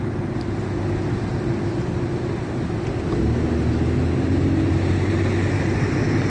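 Car engine idling, a steady low hum heard from inside the cabin, getting a little louder about three seconds in.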